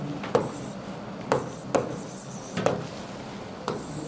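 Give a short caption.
A pen writing on a board: a steady scratching rub as the letters are drawn.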